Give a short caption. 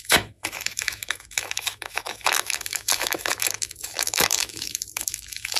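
Soft slime and clay squeezed out of a plastic piping bag and pressed by hand in a glass bowl, giving crackling, sticky squishing sounds in several bursts with quiet gaps.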